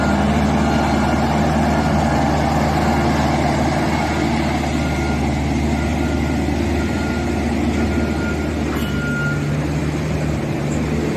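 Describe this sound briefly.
Diesel engine of a JCB backhoe loader running steadily.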